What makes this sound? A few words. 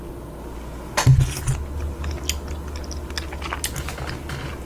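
chewing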